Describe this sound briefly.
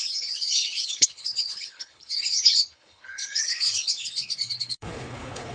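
A cage of Fischer's lovebirds chattering: a continuous mass of shrill, high chirps and squeaks, with a few sharp clicks.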